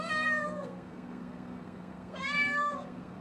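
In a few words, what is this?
cat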